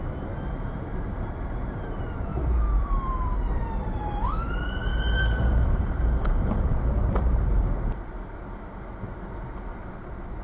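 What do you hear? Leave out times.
Steady low rumble of a car driving on a wet road, heard from inside the cabin.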